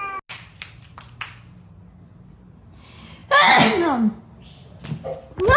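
A sneeze about three and a half seconds in, the loudest sound, with a falling pitch. Just before the end a cat's meow begins with a rising pitch.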